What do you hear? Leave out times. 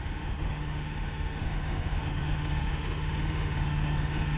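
Kolb Kolbra ultralight's engine and pusher propeller running on the ground.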